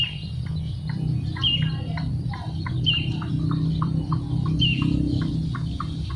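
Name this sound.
baby bird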